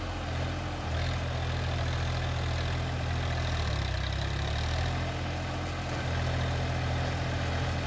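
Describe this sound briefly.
Massey Ferguson 254 DI Dynatrack tractor's diesel engine running steadily under load while pulling a rotavator at full tilling depth.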